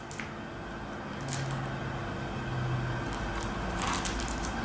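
A small clear plastic bag crinkling and rustling in short, sparse bursts as fingers pick it open, with a couple of faint ticks early on, over a steady low room hum.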